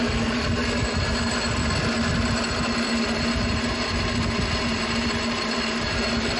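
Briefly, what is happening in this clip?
Boxford Model A bench lathe running: its electric motor and geared headstock give a steady mechanical whir with a constant hum.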